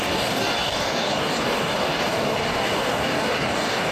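Steady jet engine noise of an airliner on a runway, heard from old newsreel film played back on a display screen.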